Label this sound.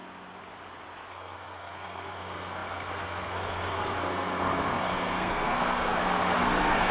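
air rifle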